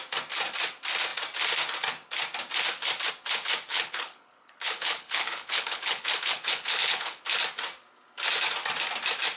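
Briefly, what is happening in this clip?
A 1964 Sears Electric 12, a variant of Smith-Corona's 5TE electric portable typewriter, being typed on.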